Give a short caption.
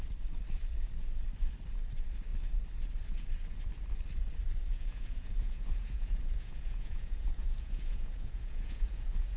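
Wind buffeting the microphone on a moving bicycle: a fluctuating low rumble, with an even hiss of the tyres rolling over packed snow.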